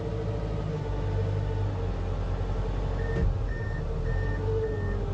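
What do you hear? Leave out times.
Towbarless aircraft tractor's engine running with a steady low rumble.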